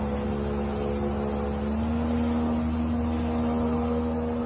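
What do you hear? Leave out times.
An engine running steadily under load.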